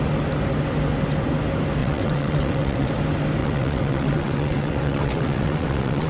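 Steady drone of an idling engine, with a constant low hum and a few faint clicks.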